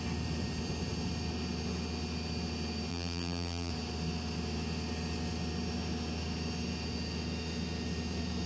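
Backhoe's diesel engine running steadily, with a steady high-pitched whine above it.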